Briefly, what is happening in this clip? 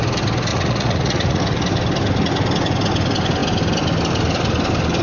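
Sound decoder in a model BR Class 24 diesel locomotive playing a diesel engine running steadily as the model pulls out of the engine shed.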